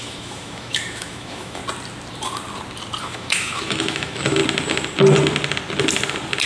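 Close-miked chewing of food eaten by hand: a few sparse wet mouth clicks at first, then dense, crisp crunching from about three and a half seconds in, loudest a little past halfway.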